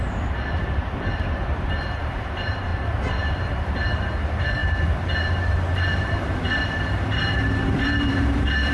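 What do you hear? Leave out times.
An Amtrak passenger train of stainless-steel Amfleet coaches, hauled by an electric locomotive, running past on the tracks.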